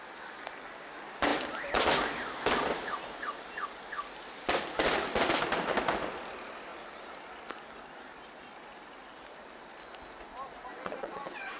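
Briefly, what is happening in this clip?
Fireworks bursting overhead.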